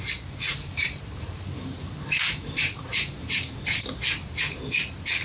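T-handle hex key turning an M10 grub screw into a steel lathe chuck jaw: a run of light, short clicks about three a second as the key is twisted round by hand, pausing for about a second near the start.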